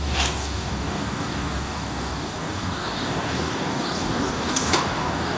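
Outdoor background hiss with an insect chirping in an even, high-pitched pulse throughout, and three brief soft clicks from the fruit being handled.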